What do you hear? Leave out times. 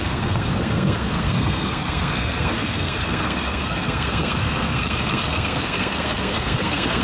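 Child's electric ride-on toy car driving over paving stones, its plastic wheels rattling steadily.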